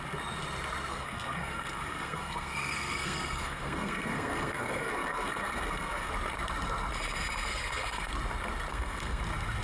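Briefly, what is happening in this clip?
Underwater ambience picked up through a camera housing.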